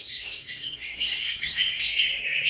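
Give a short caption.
Many caged cocak hijau (green leafbirds) singing at once: a dense, unbroken chorus of rapid chirps and trills.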